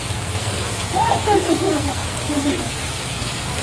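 Steady hiss of falling or running water, with a few short voices calling about one to two and a half seconds in.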